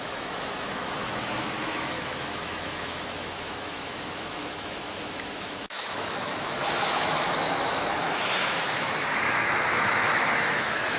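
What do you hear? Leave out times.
Highway coach's diesel engine idling steadily at the stop.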